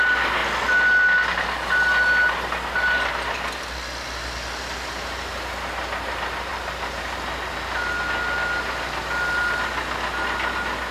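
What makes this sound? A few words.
bulldozer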